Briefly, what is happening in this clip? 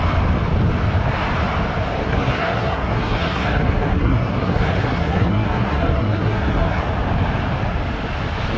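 Airbus A350-1000's Rolls-Royce Trent XWB jet engines running steadily at low taxi power as the airliner taxis and turns onto the runway before its takeoff.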